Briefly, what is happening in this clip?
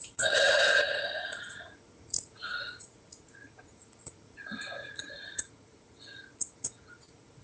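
Small clicks and clinks of a beaded charm bracelet being handled in the fingers, scattered and irregular.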